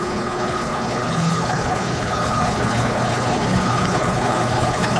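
Steady background hum and hiss with a few faint steady tones, and a couple of faint ticks near the end; the grinder itself is not running.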